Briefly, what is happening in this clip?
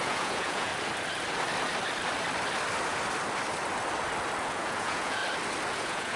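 Polini Thor 250 single-cylinder two-stroke engine running under power and driving the trike's pusher propeller, buried in a steady rush of wind on the microphone.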